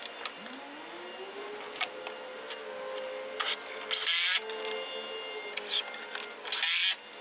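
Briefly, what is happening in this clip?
DeWALT 20V cordless impact driver driving 3-inch star-head screws into 2x4 framing lumber, in three short bursts.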